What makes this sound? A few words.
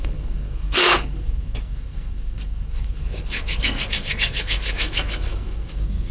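hand slap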